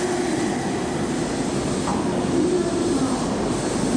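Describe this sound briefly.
Commuter train standing at an underground subway platform with its doors open, its equipment giving a steady running sound that echoes in the station.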